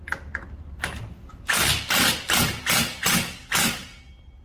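Cordless impact driver hammering the clutch-bell nut tight on a Yamaha Zuma 50 scooter's Minarelli transmission, in six short trigger bursts about 0.4 s apart, starting about two seconds in. Before that, a few light clicks as the socket is seated on the nut.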